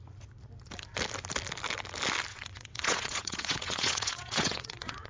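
Clear plastic bag around a foam squishy toy crinkling as hands squeeze and handle it, starting about a second in and going on in a dense run of crackles.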